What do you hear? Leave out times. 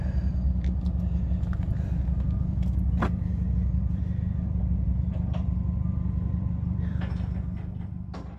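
An engine idling with a steady low hum.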